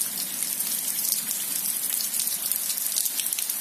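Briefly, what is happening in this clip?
Heavy rain falling steadily on wet asphalt and grass: a dense, even hiss of drops.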